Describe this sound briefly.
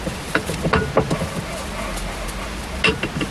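Axminster 400mm aluminium button jaws on a woodturning lathe chuck being handled and adjusted by hand: scattered light clicks and knocks of metal parts.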